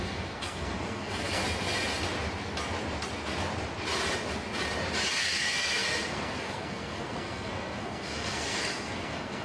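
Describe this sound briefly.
Loaded coal cars of a freight train rolling past: a steady rumble of steel wheels on rail, broken by several bursts of high wheel squeal.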